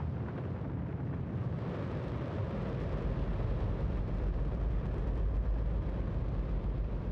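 Rocket engine firing on a test stand in a static test: a loud, steady rushing noise with a deep rumble that grows stronger about halfway through.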